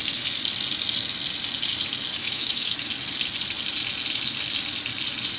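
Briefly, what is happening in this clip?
Kitchen sink faucet running in a steady stream of water.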